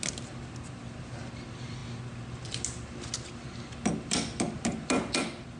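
Metallic clicks and clinks of pliers working steel safety wire at the hub bolt heads, with a cluster of louder clinks about four to five seconds in. A steady low hum runs underneath.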